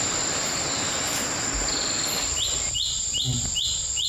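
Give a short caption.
Outdoor nature ambience: a steady high insect drone with scattered bird chirps.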